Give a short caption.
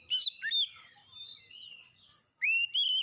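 Oriental magpie-robin singing loud phrases of sweeping whistles mixed with sharp clicks.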